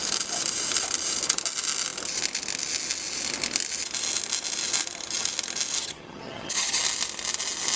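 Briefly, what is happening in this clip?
Wire-feed welder arc crackling and hissing as steel auger blades are welded, in runs broken by three short pauses between beads.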